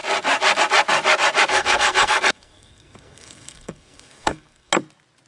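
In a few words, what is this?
hand saw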